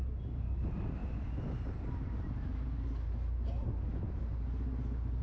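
Steady low rumble of a car driving slowly along a street, engine and road noise heard from inside the car.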